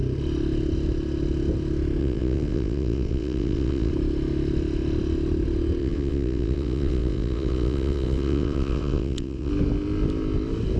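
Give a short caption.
Small four-stroke single-cylinder Honda dirt bike engines running while being ridden on a gravel trail. First an off-road XR200R, its engine pitch rising and falling with the throttle.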